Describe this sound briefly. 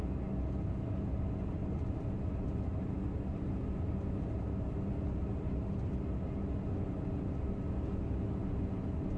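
Dump truck's diesel engine and tyres droning steadily inside the cab while cruising at highway speed, the engine pitch holding even.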